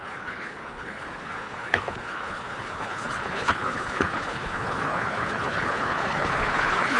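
Steady rushing outdoor noise of wind and ocean surf, slowly growing louder, with a few light knocks.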